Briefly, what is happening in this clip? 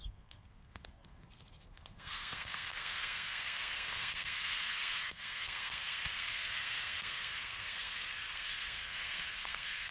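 Peppers, onions and tomatoes sizzling in a frying pan over a small wood fire.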